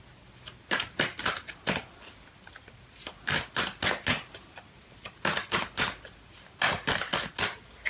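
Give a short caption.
A deck of Arthurian oracle cards being shuffled by hand.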